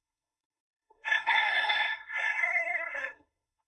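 A rooster crowing once, about a second in: one call of roughly two seconds, held on a high pitch and then stepping down to a lower one for its second half.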